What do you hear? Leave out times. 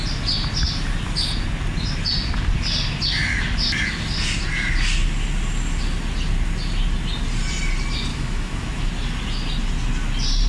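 Birds calling: short high chirps repeating in quick runs, with a few lower calls in pairs, over a steady low rumble.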